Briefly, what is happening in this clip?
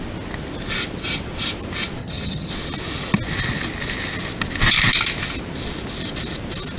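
Two short hissing bursts from a Fluid Film aerosol spray can being sprayed onto the battery cable connectors.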